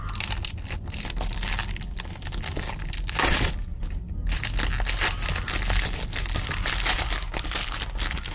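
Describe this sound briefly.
Plastic postal mailer bag being torn open by hand: continuous crinkling and crackling of the plastic.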